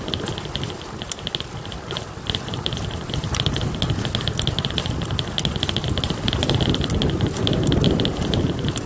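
Bicycle freewheel ticking rapidly as the bike coasts, louder from about three seconds in, over the low rolling noise of tyres on a concrete sidewalk, with a few sharper knocks.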